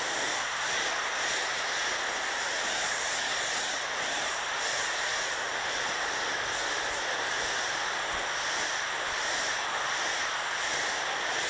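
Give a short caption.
Pressure washer jet spraying water onto porcelain patio slabs to strip built-up grime, a loud steady hiss.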